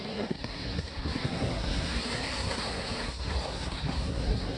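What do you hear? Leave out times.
Wind buffeting the microphone with a loud, uneven low rumble, over a steady hiss of sliding on snow.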